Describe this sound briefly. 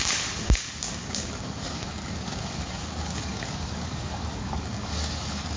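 Ground fountain fireworks spraying sparks with loud, dense crackling.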